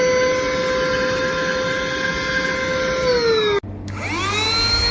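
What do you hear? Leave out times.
A HAN RIVER cordless vacuum cleaner's motor runs with a steady high whine.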